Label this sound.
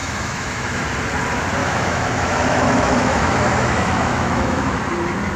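road traffic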